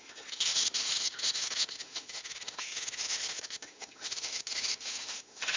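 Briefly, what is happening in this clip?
Hand sanding of a small aluminum pendant piece on 400-grit silicon carbide sandpaper.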